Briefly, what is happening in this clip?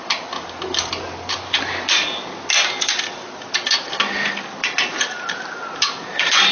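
Torque wrench ratcheting on the rocker arm bolts of a 6.7 Cummins cylinder head: sharp metallic clicks in short, irregular runs as each bolt is gone over again to check its torque.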